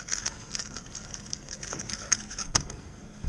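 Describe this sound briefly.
A 3x3 speedcube (a WRM 2021) turned at speed: a fast, uneven run of light plastic clicks and clacks from the layers snapping round.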